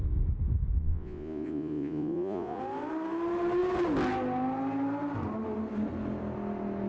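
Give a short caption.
Sports car engines accelerating hard past the roadside.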